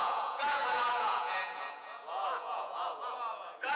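A man's loud, impassioned cry into a microphone during a majlis address, then several voices of the gathered congregation crying out together in response.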